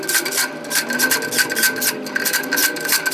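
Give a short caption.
Bosch cordless power driver running down nuts on a heater's brass terminal bus bars.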